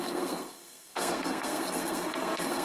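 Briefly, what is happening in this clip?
Chalk writing on a blackboard, faint scratching strokes with a few sharp taps, in two stretches.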